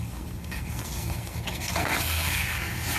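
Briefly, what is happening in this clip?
Soft, irregular rustling of paper as scrapbook pages with pasted newspaper clippings are handled and turned.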